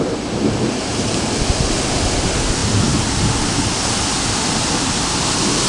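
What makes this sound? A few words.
thunderstorm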